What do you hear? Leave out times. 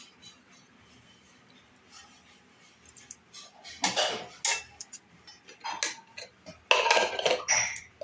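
Stainless-steel ladle, bowls and plate lids clinking and clattering against each other.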